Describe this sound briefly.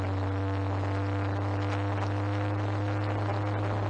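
Rolls-Royce B60 straight-six petrol engine of a 1959 Daimler Ferret armoured scout car, heard from on board as a loud, steady drone while the car drives along at an even pace.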